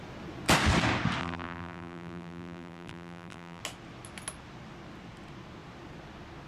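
Mauser Model 1871 rifle firing one shot about half a second in, the report dying away over about a second. A few light clicks follow a couple of seconds later.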